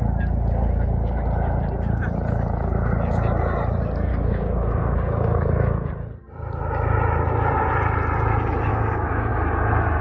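Steady engine drone of a small aircraft flying overhead, with a brief drop-out about six and a half seconds in.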